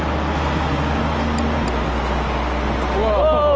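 Electric rotors of a foam RC Helicarrier model, spinning inside round shrouds in flight, with a steady, loud rushing whir.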